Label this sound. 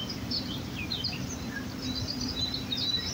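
bird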